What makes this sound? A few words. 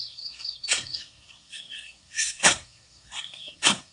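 digging spade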